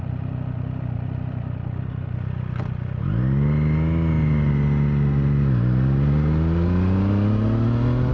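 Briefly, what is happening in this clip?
Triumph Street Triple 765 RS's three-cylinder engine idling steadily.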